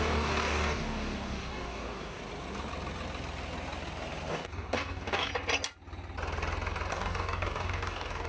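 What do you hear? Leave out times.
Diesel engines of tractors and earth-moving machinery running at idle and under load, the engine sound changing abruptly several times.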